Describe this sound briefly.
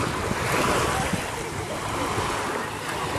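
Wind buffeting the microphone.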